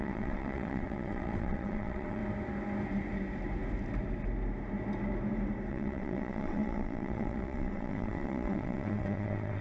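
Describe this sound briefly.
Mazda MX-5 race car's four-cylinder engine heard from inside the open cockpit, pulling hard at high revs along with wind and road noise.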